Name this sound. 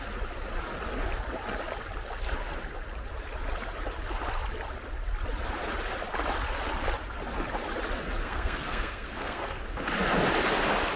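waves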